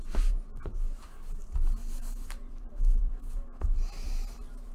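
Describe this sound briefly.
Trading cards and their packaging being handled.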